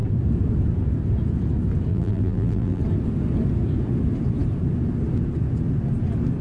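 Steady roar of engine and airflow noise heard inside the passenger cabin of an Airbus A340-300 climbing out after takeoff, its four CFM56 engines running at climb power.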